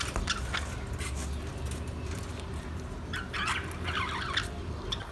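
A flock of budgerigars chirping and warbling: scattered short chirps, with two longer warbling calls a little past the middle.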